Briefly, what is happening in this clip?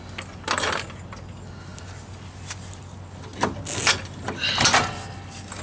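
Hand tools working on a Jeep's rear axle and brake assembly: short, irregular runs of ratchet clicking and metal clinks, about ten bursts in all.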